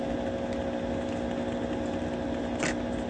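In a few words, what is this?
machine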